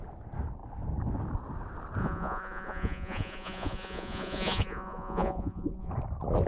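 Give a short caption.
Water rushing and splashing over a surfboard deck right at a board-mounted action camera, with wind buffeting the microphone.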